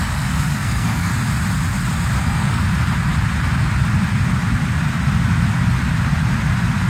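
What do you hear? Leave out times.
Engines of Swiss Air Force F/A-18 Hornets, twin General Electric F404 turbofans, running on the runway: a steady high whine over a deep rumble.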